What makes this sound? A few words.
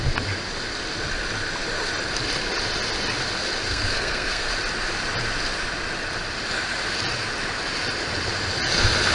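river rapids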